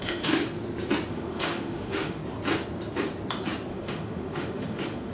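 A person chewing a crunchy bite of guacamole, with sharp crunches about twice a second, the loudest just under half a second in and fading toward the end.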